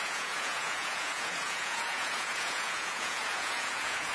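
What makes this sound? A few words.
audience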